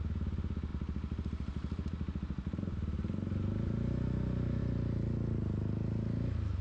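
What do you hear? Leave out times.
KTM RC 390's single-cylinder engine running under way. Its note rises and falls with the throttle and changes abruptly several times, as the gears are shifted.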